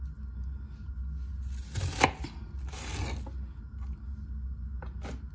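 Knife slicing a white onion on a plastic cutting board: a few cuts and knocks, the loudest a sharp knock a little over one and a half seconds in, with a second stroke about a second later and light clicks near the end. A steady low hum runs underneath.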